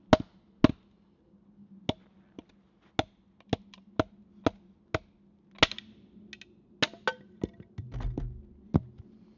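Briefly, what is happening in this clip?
A wooden baton striking the spine of a knife to split a wooden stake.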